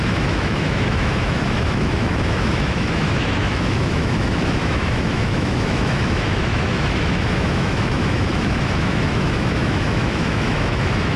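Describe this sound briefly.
Steady drone of a homebuilt light aircraft's engine and rushing airflow in cruise flight.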